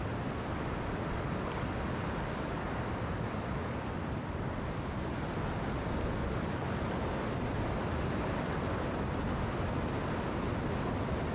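Ocean surf breaking and washing up a flat sandy beach: a steady rush of noise.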